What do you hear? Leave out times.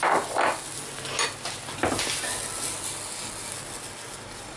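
Oat-bran pancake batter sizzling faintly in a frying pan.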